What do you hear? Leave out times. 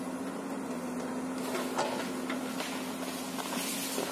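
Komatsu PC200 hydraulic excavator's diesel engine running steadily under working load. Sharp cracks and knocks come now and then as the boom pushes into a tree.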